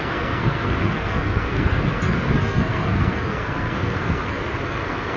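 Tits calling at garden feeders: short, high, thin call notes scattered through, over a steady low rumble and hiss.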